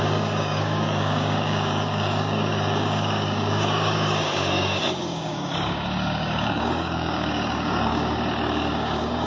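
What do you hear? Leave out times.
Compact 4x4 tractor's engine running steadily under load as it pulls a tine cultivator through the soil.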